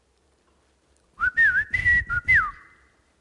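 A man whistling a short home-calling whistle of a few notes that slide up and down, about a second in, into a microphone, with a brief echo trailing after it. It is the family whistle a mother used to call her child home, like a ringtone.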